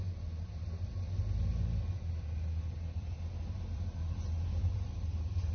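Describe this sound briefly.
1981 Chevy C10 pickup's engine running steadily with a deep, low note as the truck rolls slowly along.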